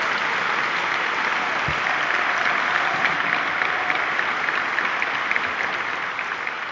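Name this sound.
applause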